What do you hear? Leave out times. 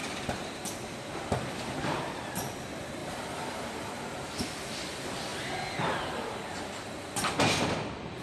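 Case-packing machine on a bottle line running steadily, with the clanks and knocks of its gripper head and conveyors as it loads 2-litre PET bottles into cases.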